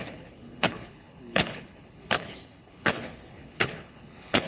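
Boots of a ceremonial honour guard stamping hard on stone paving as the soldiers march in step: a sharp stamp about every three-quarters of a second.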